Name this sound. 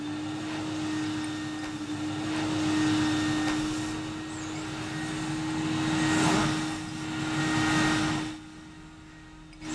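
electric motor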